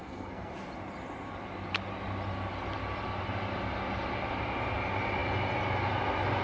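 Northern Class 150 Sprinter two-car diesel multiple unit approaching, its engine hum and wheel-on-rail noise growing steadily louder. One short click about one and a half seconds in.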